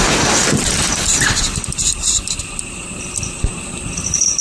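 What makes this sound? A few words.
snow scraping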